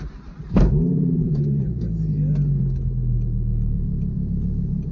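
Audi R8 engine starting about half a second in: it fires suddenly, flares up in revs, then settles to a steady idle.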